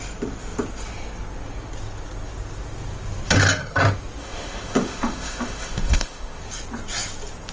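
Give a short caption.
Metal spoon scraping and clinking against an aluminium saucepan, irregular knocks and scrapes, while minced pork is stirred and broken up in hot water.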